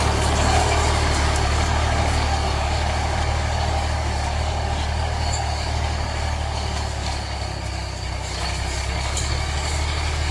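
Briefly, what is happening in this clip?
Fiat 480 tractor's three-cylinder diesel engine running steadily while pulling a cultivator through the soil.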